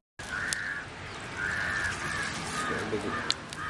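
Crows cawing over and over, a string of short harsh calls about half a second apart, with a couple of sharp clicks among them.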